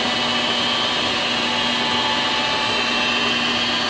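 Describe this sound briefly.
Citizen B12VI CNC Swiss-type lathe running.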